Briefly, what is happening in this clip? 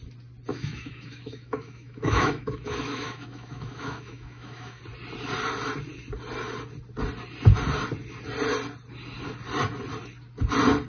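Hands kneading and pressing semolina-and-egg pasta dough on a floured wooden board.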